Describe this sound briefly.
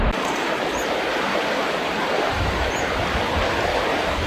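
River water rushing over shallow rapids and rocks: a steady, even hiss.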